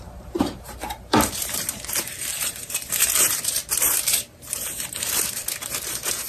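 Sunglasses' wrapping rustled and unwrapped by hand in short spells, with one sharp click about a second in.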